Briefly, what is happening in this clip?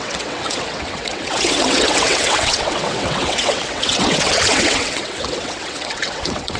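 Shallow glacial river flowing over a rocky bed: a steady wash of water with several swells of louder splashing.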